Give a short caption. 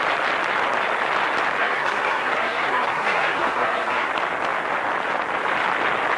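Steady rush of wind and tyre noise heard from a camera mounted on the roof of a car driving at speed.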